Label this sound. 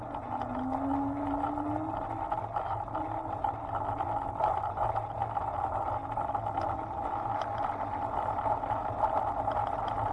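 vehicle motor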